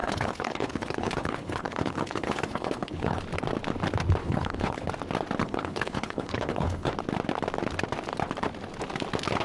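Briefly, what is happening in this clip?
Large hailstones hitting a tarp shelter and the ground around it: a dense, continuous rattle of many small impacts.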